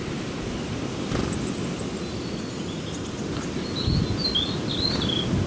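Outdoor ambience: a steady low rumble with a few short knocks, and small birds giving quick high chirps in the second half.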